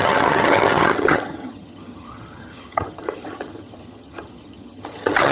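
Spring-driven mechanism of a See 'n Say 'The Farmer Says' talking toy whirring as it runs down, stopping with a click about a second in. A few faint plastic clicks follow as the pointer is set by hand. Near the end the lever is pulled and the mechanism whirs up loudly again.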